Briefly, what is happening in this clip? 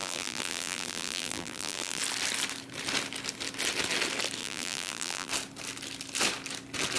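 Clear plastic packaging bag crinkling and rustling continuously as it is handled and opened to pull an item out.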